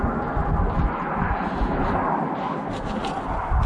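Wind buffeting the microphone, easing off in the middle, with a few brief faint scrapes in the last second or so.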